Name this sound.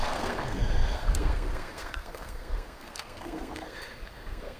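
wind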